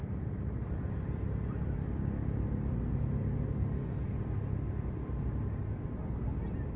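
A steady low engine drone with several held low tones, under a constant wash of outdoor noise.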